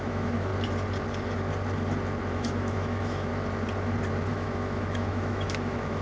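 Eating by hand: faint small clicks and squishes of fingers working rice and fish on a plate, and of chewing, over a steady low hum.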